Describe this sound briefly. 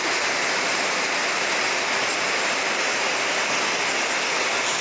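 Rows of cord braiding machines making drawstring cord, all running together as a steady, dense mechanical din.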